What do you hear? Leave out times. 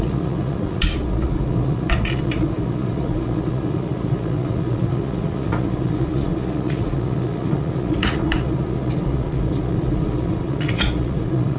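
Carving knife and fork scraping and clicking against a ceramic platter while roast chicken is carved: a handful of sharp clinks spread through. Under them runs the steady hum of an air fryer's fan.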